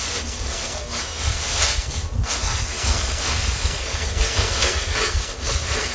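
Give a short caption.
Empty plastic bags crinkling and rustling as they are pushed down into a bucket as filler, a continuous rustle with irregular louder crackles.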